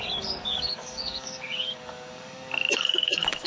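Birdsong: a run of short, falling chirps, then a loud fast trill about two and a half seconds in.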